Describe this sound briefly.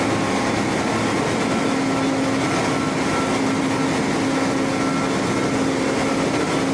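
Running engine-room machinery of an LNG carrier with dual-fuel diesel-electric propulsion: a loud, steady roar carrying a constant low hum and a fainter higher whine.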